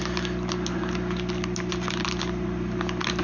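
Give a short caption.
Thin plastic bag crinkling and crackling in the hands as it is unwrapped: scattered small, irregular crackles over a steady low hum.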